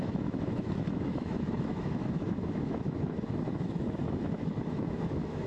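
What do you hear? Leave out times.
A moving passenger train running on the track with a steady rumble and clatter of wheels on rails.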